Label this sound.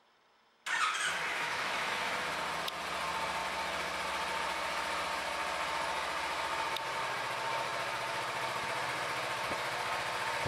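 motorcycle engine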